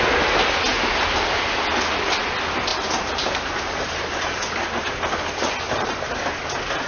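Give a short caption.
Footsteps on a gravel and dirt path under a steady hiss, with scattered small clicks.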